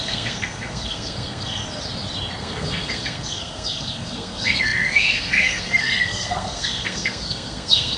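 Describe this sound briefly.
Garden songbirds chirping and calling.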